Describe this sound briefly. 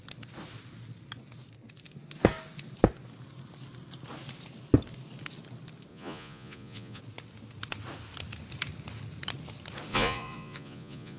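Scattered clicks and knocks.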